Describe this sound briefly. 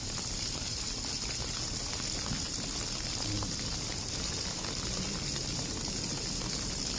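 Steady rain falling, an even hiss with scattered drop ticks that does not change.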